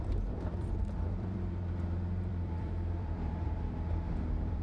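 Four-wheel-drive vehicle's engine running under load as it climbs a soft sand dune track, heard from inside the cabin as a steady low drone with a few small knocks.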